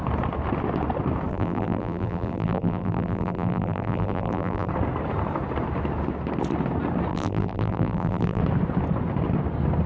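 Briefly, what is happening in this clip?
Fireworks display: a continuous barrage of aerial shells bursting, many sharp bangs and crackles in quick succession over a steady rumble.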